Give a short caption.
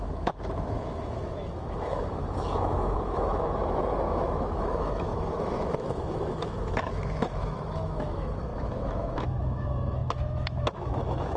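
Skateboard wheels rolling on concrete and paving stones, broken several times by sharp wooden clacks of the board popping and landing tricks.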